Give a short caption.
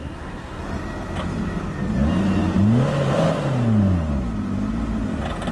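Small Suzuki pickup's engine revving as it strains to pull out of mud under a heavy load of cassava.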